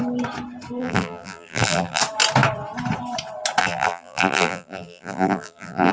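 Irregular plastic clicks and knocks as a plastic switchboard plate is pushed and shifted into place on its wall box, with the loudest knocks about two seconds in and again about four seconds in.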